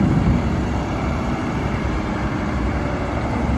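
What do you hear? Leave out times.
Mack LR front-loader garbage truck's engine running as the truck drives, its pitch rising and falling as it speeds up and slows.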